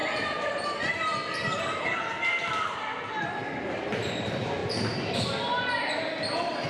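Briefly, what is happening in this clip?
Basketball being dribbled on a hardwood gym floor during play, with players and spectators calling out, all echoing in a large gymnasium.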